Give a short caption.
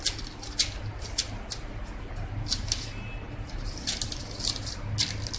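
Paper backing sheets of edible silver leaf (vark) rustling and crinkling as a hand opens them and rubs one flat onto the sweet.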